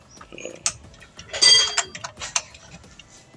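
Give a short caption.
Irregular metal clicks and clinks of a 24 mm socket on an extension bar and flexible extension being fitted to the oil filter housing cap and turned.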